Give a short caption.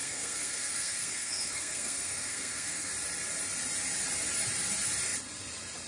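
7mm-scale model goods wagons rolling along the track: a steady, even hiss with rumble.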